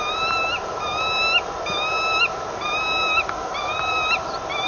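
A bird repeating one long, clear whistled note over and over, about once a second, each note level in pitch with a small flick at its end.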